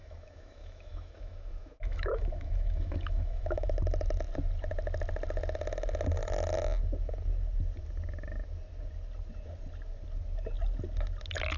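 Killer whales vocalizing underwater: a short call about two seconds in, then a rapid pulsed buzz lasting about three seconds, and another call near the end, over a steady low rumble of water.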